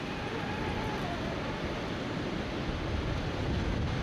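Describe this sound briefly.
Wind rushing steadily across the microphone.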